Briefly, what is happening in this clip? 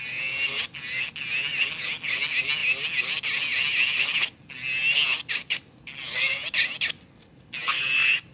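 Electric nail drill with a white ceramic cone bit grinding along the underside of an acrylic nail to clear out debris, a high-pitched whine and scrape that comes and goes in short bursts and longer passes as the bit touches and leaves the nail.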